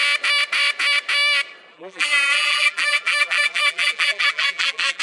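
A reed duck call from Ketner blown by mouth to give a quacking sequence. It runs as two series of rapid, evenly spaced quacks, each opening with a long drawn note, with a short pause about two seconds in. The second series is faster than the first.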